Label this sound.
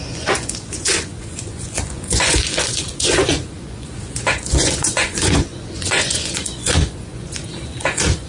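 slime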